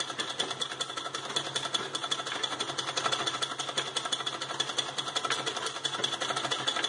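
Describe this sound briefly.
A sewing machine running steadily at speed, its needle stitching rapidly and evenly through fabric held taut in an embroidery hoop. This is free-motion machine embroidery, forming small looping round stitches.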